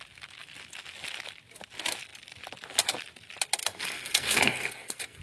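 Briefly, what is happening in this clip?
Dry twigs, grass and leaves rustling and crackling as a hand pushes through dense brush.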